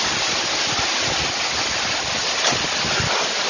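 Wind rushing steadily over the microphone, with a few soft thuds.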